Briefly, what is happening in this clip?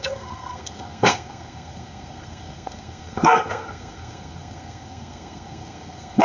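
Dog giving two single sharp barks.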